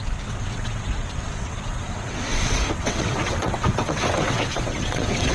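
Kayak under way on a river: steady water noise from paddling, with a few sharp clicks and short knocks a little past the middle.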